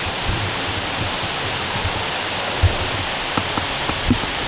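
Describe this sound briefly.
Steady hiss of quiet outdoor air.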